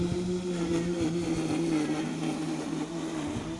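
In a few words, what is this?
RC mower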